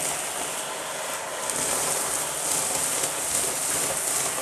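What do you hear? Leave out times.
Dyson vacuum cleaner running with its hose sucking up a pile of dry debris (pasta pieces, grit, scraps of paper) from a shag rug, the pieces crunching through the hose.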